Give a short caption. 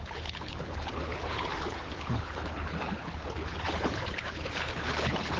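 Seawater sloshing and splashing in the gaps between jetty boulders, over a steady low rumble of wind on the microphone.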